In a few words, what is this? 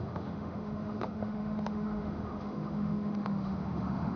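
engine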